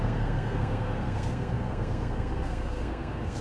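Cab-interior drone of a 40-tonne Mercedes-Benz articulated truck: a low steady rumble of the diesel engine and road noise that eases gradually as the truck slows for a junction. Two faint clicks, about one and a half and three and a half seconds in.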